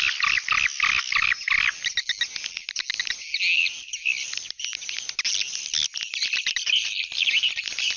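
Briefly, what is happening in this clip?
Swiftlet lure recording: a dense, continuous chorus of rapid chirps and twitters from many swiftlets, played to draw swiftlets in to nest.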